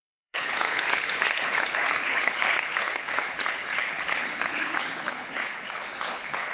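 Audience applauding. The clapping starts abruptly about half a second in and gradually fades toward the end.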